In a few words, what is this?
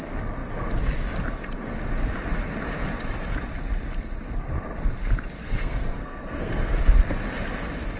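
skiing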